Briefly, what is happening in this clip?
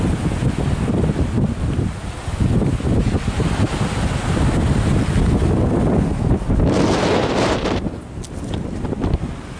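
Strong wind buffeting the camera microphone in rough, rumbling gusts.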